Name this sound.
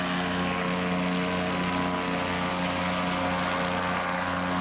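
airboat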